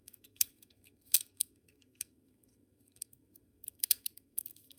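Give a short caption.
Lego Technic plastic parts clicking and snapping as they are fitted together by hand.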